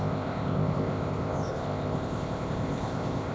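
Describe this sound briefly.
Hitachi ZX200 hydraulic excavator's diesel engine running steadily under working load while it dumps and swings. Its low hum fades and returns a few times.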